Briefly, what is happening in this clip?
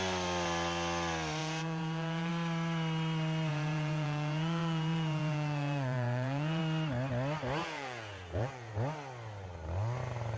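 Echo CS-620PW two-stroke chainsaw bucking a downed pine log into rounds.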